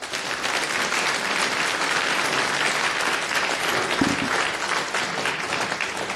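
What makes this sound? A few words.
applause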